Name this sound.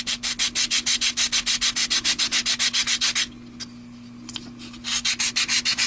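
sanding block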